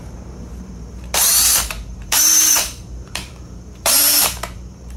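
Porter Cable 20V cordless impact driver spinning unloaded in three short trigger pulls of about half a second each, the motor whine rising and falling with each, and a fourth starting at the end. It is being test-run after its broken forward/reverse transfer part was replaced.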